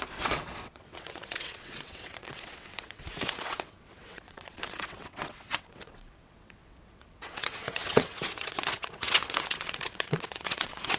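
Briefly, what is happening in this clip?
Clear plastic packaging bags crinkling in irregular bursts as they are handled and lifted out of a cardboard box.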